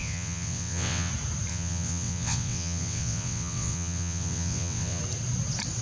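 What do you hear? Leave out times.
Outdoor ambience: a steady low rumble under a thin, steady high-pitched whine.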